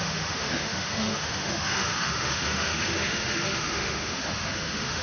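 Steady jet engine noise from an Airbus A330-243 airliner's Rolls-Royce Trent 700 turbofans as it taxis, heard from a distance.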